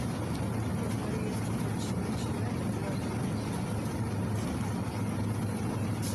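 Interior noise of a PAZ 4234-04 bus driving along: its YaMZ-53423 four-cylinder turbodiesel runs with a steady low drone, mixed with road noise. A few faint light ticks or rattles sit over it.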